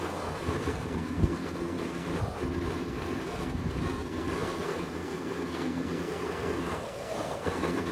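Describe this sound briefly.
Pressure washer running steadily under load, driving a rotary surface cleaner that sprays jets of water across roof tiles: a constant drone with a hiss of spray.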